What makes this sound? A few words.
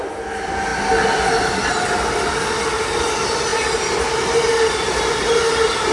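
train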